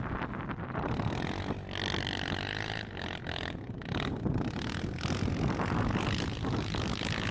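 TGB Target 550 quad's single-cylinder four-stroke engine revving as the ATV ploughs through deep snow, its note rising and falling, with wind buffeting the microphone.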